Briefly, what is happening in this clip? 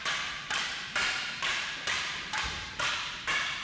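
Wooden bokken practice swords striking one another in paired sword practice.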